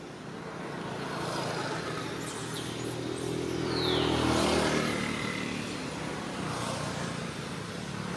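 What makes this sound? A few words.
motor vehicle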